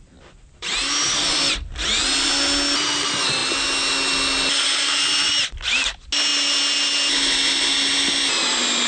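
Cordless drill driving screws into a plywood tabletop, its motor whining steadily from about half a second in, with three short breaks between runs and the pitch shifting a little from run to run.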